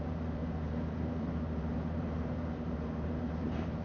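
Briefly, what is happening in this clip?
Casablanca Delta II ceiling fan running, its motor giving a steady hum under the even rush of air from the turning blades.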